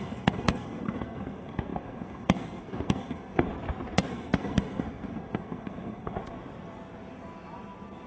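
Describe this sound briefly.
Fireworks display: aerial shells bursting in rapid runs of sharp bangs and crackles, in two heavy clusters.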